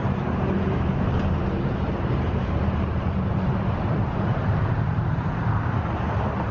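Road traffic close by: a motor vehicle's engine runs with a steady low hum under a constant loud wash of road noise.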